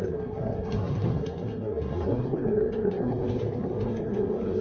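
Cabin noise of an MAZ 105 articulated city bus under way: a steady low rumble of engine and road with light rattles, and a steady whine that comes in strongly about two seconds in and holds.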